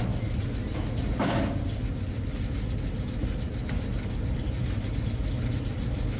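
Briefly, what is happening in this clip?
Sheet-metal knocks and clanks as the hood of a rooftop upblast exhaust fan is handled and swung open on its hinge.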